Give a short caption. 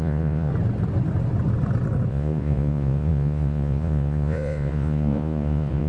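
Engines of classic cars driving slowly past, a steady low rumble, with the voices of a crowd over it.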